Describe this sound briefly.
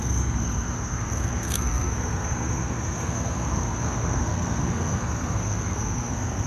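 Steady, high-pitched chorus of singing insects: an even, continuous drone with a few faint clicks over it.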